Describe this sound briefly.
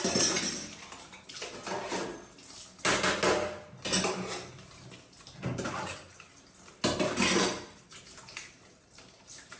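Dishes being washed by hand in a stainless steel sink: irregular clinking and clattering of plates and bowls, with running tap water splashing over them.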